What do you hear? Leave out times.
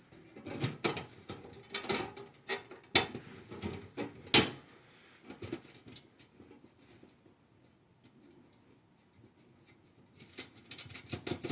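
Light metallic clicking and rattling in three spells separated by quiet stretches: small screws and thin sheet-steel stove parts being handled as a door is fitted to a tent stove.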